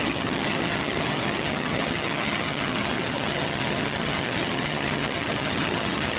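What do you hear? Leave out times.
Heavy rain falling steadily: a dense, even hiss with scattered sharp drop ticks.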